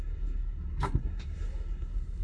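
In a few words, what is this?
knocks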